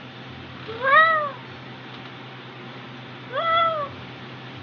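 Domestic cat meowing twice, each meow about half a second long, rising then falling in pitch. The calls are a bid to be let out of his room.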